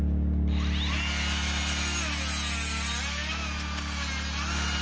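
Cordless rotary tool with a cone-shaped grinding-stone bit grinding into wood from about half a second in, carving feather texture. Its whine dips and rises as the bit bites and eases off.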